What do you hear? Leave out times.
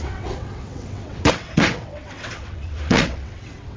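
Cleaver striking a thick round wooden chopping block while cutting garlic cloves.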